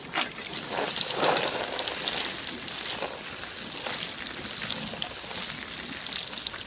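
Water sprinkling from a watering can's rose onto the potting mix and leaves of a potted maple, a pattering splash that starts about half a second in and stops near the end.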